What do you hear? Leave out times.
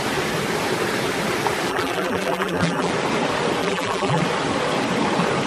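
Steady rushing of a small waterfall and a stream running over rocks.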